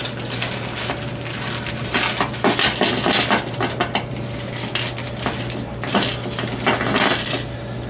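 Clear plastic parts bag rustling while small metal ukulele hardware (tuning machines, screws) clinks inside it as the bag is opened and handled, in irregular clusters of clicks and crinkles.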